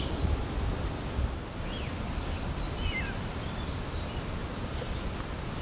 Soundscapes > Nature
Soundscape of the wetland El Yeco in Chile, Mirasol Beach. Recorded with: Tascam DR100 MK-II , Built in stereo microphones.